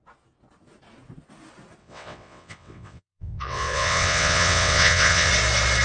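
A vacuum cleaner starts abruptly about three seconds in and runs loudly and steadily, a rushing of air over a low motor hum. Before it there are only faint rustles.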